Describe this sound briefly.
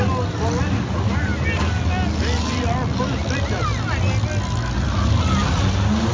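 Small four-cylinder and V6 demolition derby cars running and revving hard as they ram one another, with repeated collision impacts. A crowd of spectators is shouting and cheering close by throughout.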